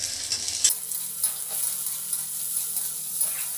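Chopped onion sizzling as it fries in hot oil in a kadai, a steady hiss with small crackles, while a steel spatula stirs it through the fried peanuts.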